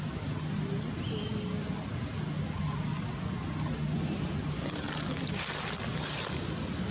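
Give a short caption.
Steady low motor hum, like distant engine noise.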